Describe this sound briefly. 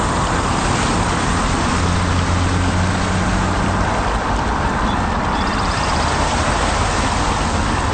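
Steady outdoor background noise: an even hiss over a low rumble.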